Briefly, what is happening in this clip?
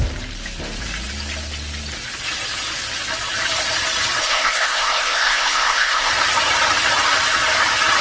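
Battered turkey pieces deep-frying in hot oil in a cast-iron skillet: a steady sizzling, bubbling hiss.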